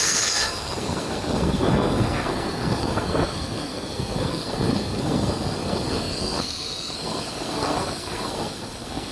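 Holy Stone HS110D toy quadcopter's motors and propellers giving a thin, steady high whine that wavers a little in pitch as the drone hovers at full throttle against strong wind. Uneven gusts of wind buffet the microphone underneath it.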